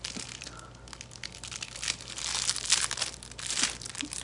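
A clear plastic Twizzlers candy wrapper crinkling as it is handled, in several soft crackles, the strongest about three seconds in.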